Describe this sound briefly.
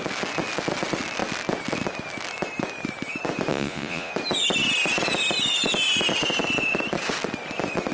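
Fireworks display: a dense, continuous crackle of many small reports from crackling and glitter shells, with bursts of aerial shells.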